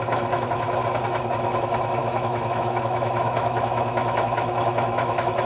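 Bench drill press running steadily with an even motor hum, its bit being run down to start drilling out a broken-off bolt.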